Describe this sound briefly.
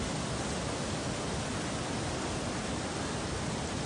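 Snow-fed mountain stream rushing and cascading over boulders close by, a steady, unbroken rush of water.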